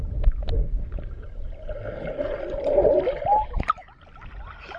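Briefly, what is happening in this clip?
Muffled underwater rumble and gurgling of water with scattered small clicks and bubbles, heard through an action camera's waterproof housing held under the water.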